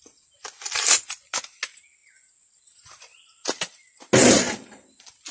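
Footsteps and scattered rustles on dry fallen leaves, with one louder crunch about four and a half seconds in.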